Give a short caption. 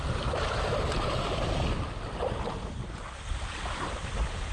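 Wind buffeting the microphone with a heavy low rumble, over small waves lapping and washing on the shoreline.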